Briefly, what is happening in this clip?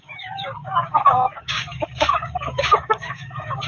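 Basilan native chickens clucking in a wire coop, with a scatter of short sharp taps.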